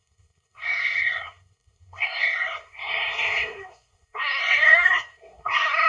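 Cat meowing over and over: five drawn-out meows about a second apart, the middle one rougher than the rest.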